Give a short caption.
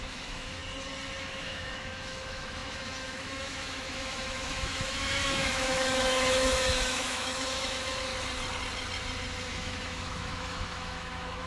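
UDI 022 Tylosaurus electric RC speedboat running on the water.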